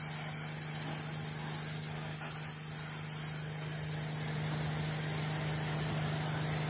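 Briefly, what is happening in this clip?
A 2000 PSI hot-water pressure washer jet spraying a truck's fender and wheel: a steady hiss of water spatter, with a steady low hum underneath.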